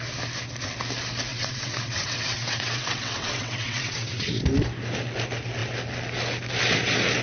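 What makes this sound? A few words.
paper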